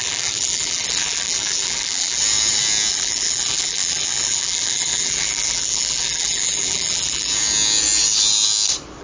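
Pen-style electric facial hair trimmer running on an eyebrow with a steady high whine. It cuts off suddenly with a click about eight and a half seconds in.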